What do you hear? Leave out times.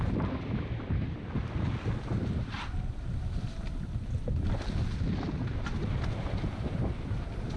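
Heavy wind buffeting the camera's microphone during a mountain-bike descent on dirt singletrack, with scattered clicks and rattles from the bike over the rough trail.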